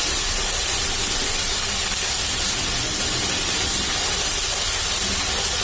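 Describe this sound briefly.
Chopped vegetables frying in ghee in a stainless steel pot, a steady sizzling hiss.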